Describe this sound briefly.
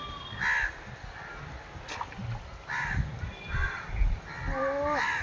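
Crows cawing repeatedly in short calls, with an intermittent low rumble underneath.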